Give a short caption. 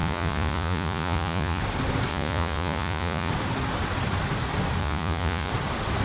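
Muddy flash-flood water rushing steadily down a street, a dense even noise with no breaks.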